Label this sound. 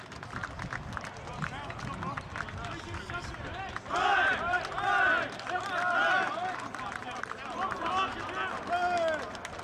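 voices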